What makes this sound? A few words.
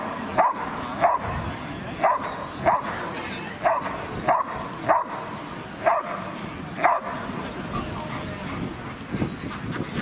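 dog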